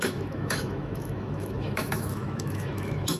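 A spoon knocking and scraping against an aluminium pressure cooker while spreading a sauce topping over rice: a handful of sharp, irregularly spaced knocks.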